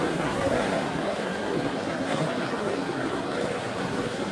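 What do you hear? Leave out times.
Small amusement-park kiddie train rolling along its track with a steady rumble and rattle, heard from on board.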